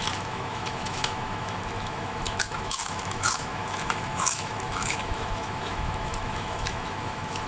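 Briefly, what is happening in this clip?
Close-up eating sounds: crisp fried papad crunching and being chewed.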